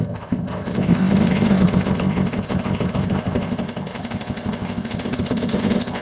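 Juki industrial sewing machine stitching through sail cloth, running a second reinforcing line of stitching. It starts slowly, speeds up to a steady fast stitch about half a second in, and stops shortly before the end.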